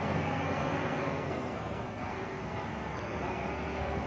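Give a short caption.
Hino AK8 bus's diesel engine running under way, heard from inside the front of the cabin, over a steady hiss of tyres on a wet road.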